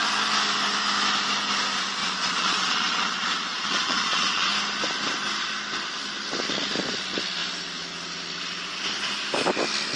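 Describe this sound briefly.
John Deere tractor's diesel engine working steadily under load as it pulls a disc harrow through stubble.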